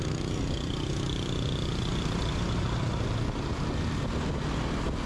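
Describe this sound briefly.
Motor scooter on the move: wind rushing over the action camera's microphone, with the scooter's engine and tyre noise running steadily underneath.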